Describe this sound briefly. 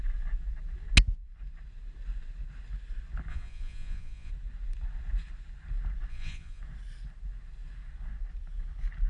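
Wind buffeting the camera's microphone as a low rumble, under the hiss of snow sliding as the rider carves through deep powder, which swells and fades with the turns.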